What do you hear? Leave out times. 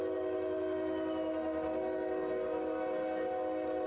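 EMD diesel locomotives passing with engines running and wheels rolling on the rails. After a cut, a locomotive's multi-chime air horn sounds several long blasts; in one its pitch drops as the locomotive goes by.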